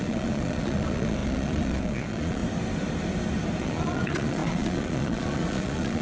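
Steady hiss and hum of a commercial kitchen's running machinery, with a sharp click about four seconds in, as a spoon knocks against the claypot while toppings are spooned on.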